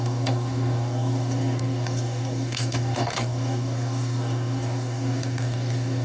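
Steady electrical hum of energised transformers, with a few sharp clicks a little past the middle from a clamp meter being handled at the compressor's terminal box.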